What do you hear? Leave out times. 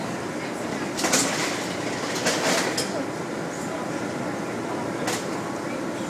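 Outdoor patio ambience.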